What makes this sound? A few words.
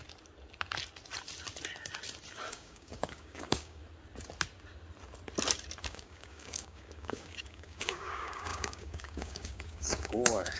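footsteps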